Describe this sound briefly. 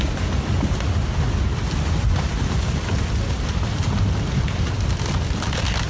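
Debris flow of mud, logs and boulders moving past.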